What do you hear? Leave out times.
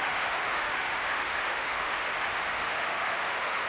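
Concert audience applauding.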